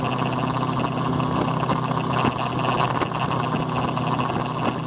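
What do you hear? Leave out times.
Motorcycle engine running at a steady cruising speed, heard from the moving bike with wind rushing over the microphone.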